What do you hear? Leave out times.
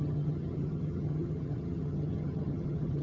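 Steady cabin rumble of a Boeing 777-300ER in flight, heard from a window seat beside its GE90 engine: engine noise and airflow over the fuselage.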